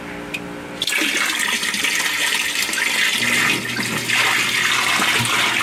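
Water pouring from a five-gallon bucket and splashing into water in a sump pit, starting about half a second in and running steadily. A low steady hum sets in about halfway through, most likely the sump pump's motor switching on as the water reaches the top sensor.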